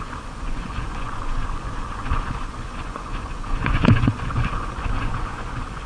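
Fuji Beartooth 27.5+ mountain bike rolling fast downhill on a dirt trail: steady tyre noise with small rattles and knocks from the bike. One sharp, loud clack comes about three and a half seconds in as the bike jolts over a bump.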